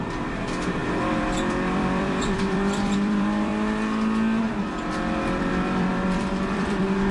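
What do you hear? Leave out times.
Renault Clio Sport 182's four-cylinder engine at full throttle, heard from inside the cabin.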